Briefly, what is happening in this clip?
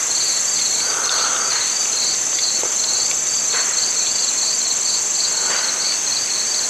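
Insects, crickets, chirping steadily.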